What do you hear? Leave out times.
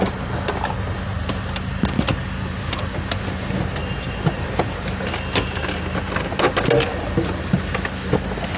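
Scattered clicks and knocks of dashboard trim and hand tools as a Land Rover's dashboard is taken apart.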